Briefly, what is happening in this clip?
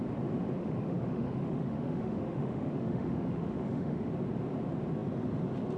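Steady airliner cabin noise from a window seat over the wing of an Airbus A330-223 on approach: the drone of its Pratt & Whitney PW4000 turbofan engines blended with the rush of air past the fuselage.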